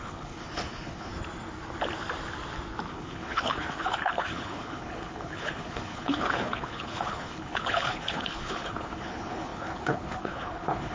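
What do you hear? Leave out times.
Hooked trout splashing at the water's surface as it is played on a light spinning rod: scattered short splashes and slaps over a faint steady background.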